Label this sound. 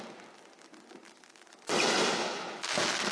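fireworks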